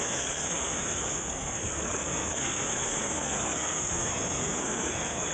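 Shallow seawater sloshing and lapping as someone wades out through small, calm waves, with a steady high hiss.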